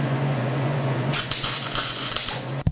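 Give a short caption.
Electric arc welding a steel washer onto square steel tubing: a steady hum under continuous crackling and sizzling.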